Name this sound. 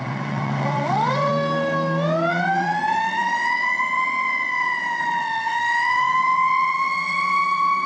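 siren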